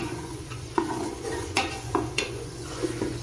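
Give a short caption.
Perforated steel spatula stirring and scraping tomato puree around an aluminium pressure cooker, with a low sizzle from the hot puree underneath.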